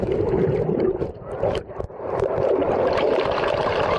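Shallow surf wash swirling over and around a waterproof camcorder at the waterline: water gurgling and splashing right against the microphone, with a brief dip about a second in.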